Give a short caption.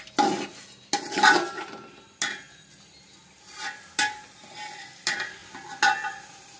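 A metal spoon stirring and scraping chicken pieces through oily onion-and-spice masala in a large metal cooking pot.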